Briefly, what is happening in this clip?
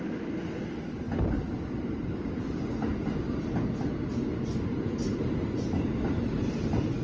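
R46 subway train pulling into the station.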